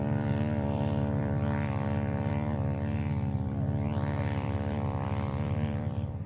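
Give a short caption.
ATV engine running at high revs as the quad climbs a steep sand dune.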